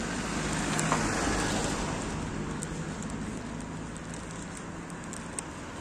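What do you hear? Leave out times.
Street traffic noise.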